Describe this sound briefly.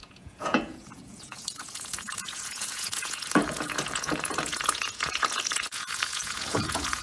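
Cashews and curry leaves frying in hot ghee in a small steel pan, sizzling and crackling.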